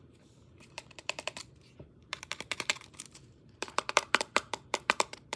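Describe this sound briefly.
Hands handling a small white cardboard gift box.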